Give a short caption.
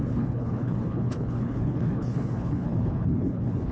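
Running noise of an N700 series Shinkansen heard inside a passenger car: a steady low rumble and hum of the train on the line.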